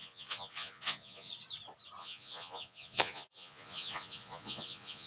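Chicks peeping: a steady stream of short, high, falling peeps, several a second. A few sharp clicks from the wooden lamp board being handled come through, the loudest a little past three seconds in.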